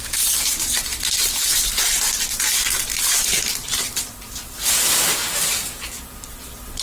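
Foil wrapper of a Topps Pristine baseball card pack crinkling and tearing as it is peeled open by hand, in irregular crackles.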